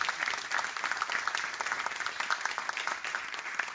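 A group of people applauding, with many hands clapping steadily.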